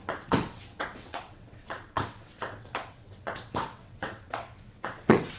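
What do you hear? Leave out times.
Table tennis rally.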